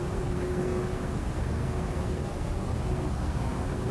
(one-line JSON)
{"title": "lemmer, vuurtorenweg: marina - the city, the country & me: marina", "date": "2011-06-21 11:09:00", "description": "lapping waves, wind blows through sailboat masts and riggings\nthe city, the country & me: june 21, 2011", "latitude": "52.84", "longitude": "5.71", "altitude": "1", "timezone": "Europe/Amsterdam"}